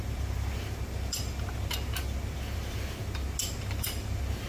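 About six sharp, irregularly spaced metallic clinks from a short wrench on the crankshaft as a bare 427 Chevy big-block is turned over by hand, its timing chain and cam gear turning smoothly. A steady low hum runs underneath.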